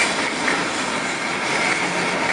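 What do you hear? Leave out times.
Railway passenger carriage rolling slowly over jointed track, heard from an open window: a steady running noise with clicks from the rail joints.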